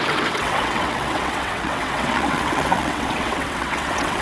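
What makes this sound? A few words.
rowing oars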